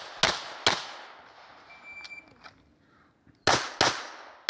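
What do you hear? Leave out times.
Handgun fired in rapid strings during a practical shooting stage.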